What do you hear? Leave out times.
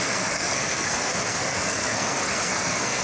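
Small woodland waterfall and stream pouring over rock ledges.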